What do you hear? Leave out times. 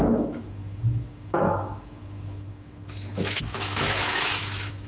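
A wooden cutting board set down on a wooden countertop with two knocks.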